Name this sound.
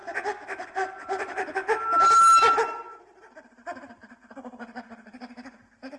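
male voice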